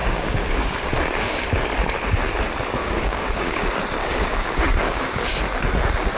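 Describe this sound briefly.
Horses walking on a forest path deep in dry fallen leaves: a steady rustle and scuffle of hooves through the leaves, with irregular low bumps from movement and wind on the microphone.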